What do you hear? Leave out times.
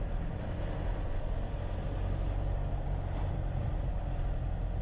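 A car being driven: steady low engine and road rumble.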